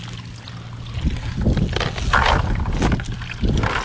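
Wind buffeting the microphone, turning louder and gustier about a second in, mixed with the rustle and drip of a wet cast net being hauled up and gathered by hand.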